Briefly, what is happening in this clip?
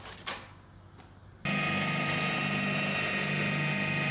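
Brief rustling with a sharp click.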